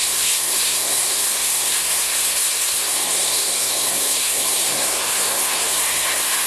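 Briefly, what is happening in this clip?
Dry ice blasting gun spraying continuously against a car's undercarriage: a steady, high compressed-air hiss at the toned-down settings for general cleaning, about 0.4 feed and 55 PSI.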